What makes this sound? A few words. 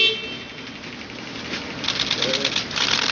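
car horn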